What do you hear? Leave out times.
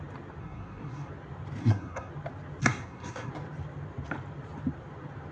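Kitchen knife cutting squash into chunks on a wooden cutting board.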